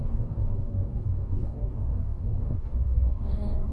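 Cabin noise of an Abarth 695 Tributo 131 Rally on the move: its 1.4-litre turbocharged four-cylinder and the road make a steady low rumble inside the car.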